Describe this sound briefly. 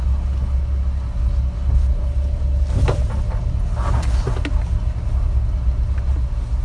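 Cabin sound of a 1988 Dodge Raider driving: a steady low engine and road rumble, with a few sharp knocks and rattles.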